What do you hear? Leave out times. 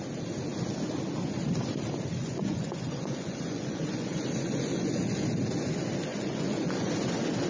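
Surf washing over a pebble beach, a steady rush, with a knife scraping and tapping on a wooden board as fish are cut up.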